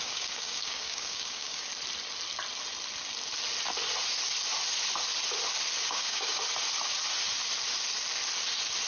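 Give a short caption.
Mutton pieces frying hard in a karahi.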